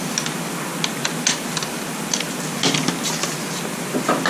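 Scattered light clicks and taps of a hex driver and hard plastic RC chassis parts being handled while screws are driven in, with a sharper knock about two and a half seconds in and a quick cluster of clicks near the end.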